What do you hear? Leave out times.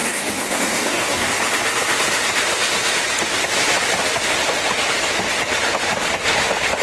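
A Durango & Silverton narrow-gauge steam locomotive, 2-8-2 No. 478, working past with its passenger cars, wheels clicking over rail joints in a steady rhythm.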